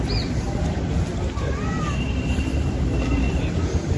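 Low rumble of wind on the microphone, with a few faint high whistled bird calls, one rising and falling call about halfway through.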